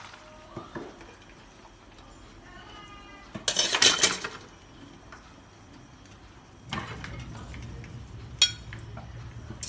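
Metal kitchenware clattering: an aluminium tube cake pan knocked and handled on a wire cooling rack, loudest about three and a half seconds in, with a couple of sharp clinks later. A steady low hum comes in from about six and a half seconds in.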